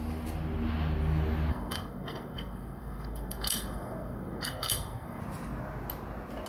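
A few light metallic clicks and clinks as the alternator stator is handled and lifted out of its aluminium engine cover, with a faint low hum that stops about one and a half seconds in.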